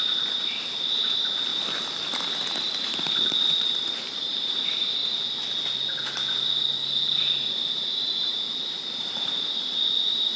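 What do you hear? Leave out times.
Evening insect chorus, a steady high-pitched pulsing trill.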